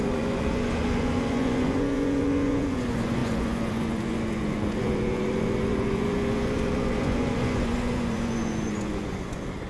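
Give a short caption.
KTM RC 200's single-cylinder engine running under way, heard from the rider's seat. Its pitch climbs steadily as the bike accelerates and drops back several times, sharply at gear changes and more slowly as it eases off.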